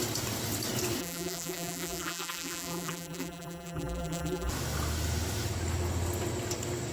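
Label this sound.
water tap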